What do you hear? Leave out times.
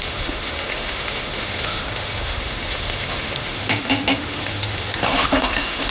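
Sliced onions and potato pieces sizzling in hot oil in a pressure cooker pot, being sautéed until lightly brown.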